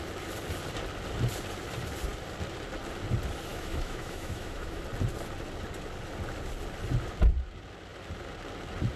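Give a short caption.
Heavy rain on a car's windshield and body, heard from inside the car.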